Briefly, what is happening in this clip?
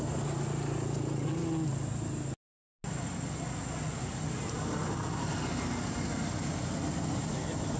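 Steady low outdoor rumble, like distant road traffic.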